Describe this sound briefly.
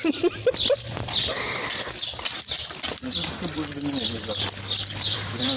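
Indistinct voices talking, with birds chirping throughout.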